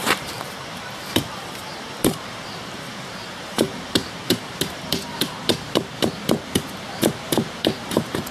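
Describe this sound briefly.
Ultranatura fiberglass-handled hand hatchet chopping into a stick braced upright on a wooden stump.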